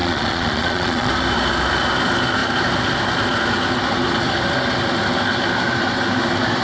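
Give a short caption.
Handheld corded electric vibrating massager running steadily, its motor humming as it is pressed against and moved over a face.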